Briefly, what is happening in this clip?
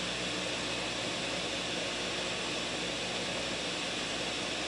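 Ninja countertop blender running steadily through a thick green smoothie of frozen strawberries and leafy greens: an even motor whir with a constant low hum. It is given a long blend because the thick mix gave it trouble.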